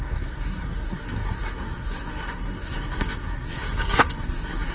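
Car on the highway: a steady low rumble of engine and road noise, with a few short clicks, the sharpest about four seconds in.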